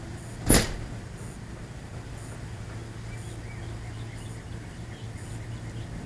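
A steady low hum with faint high ticks about once a second, broken by one sharp click a little under half a second in.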